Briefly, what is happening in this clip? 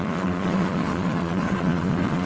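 Kubota rice combine harvester running steadily under load as it cuts and threshes rice: a continuous, even drone from its engine and threshing machinery.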